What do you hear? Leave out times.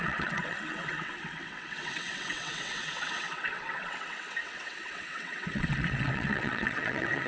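Scuba diver breathing through a regulator, heard underwater.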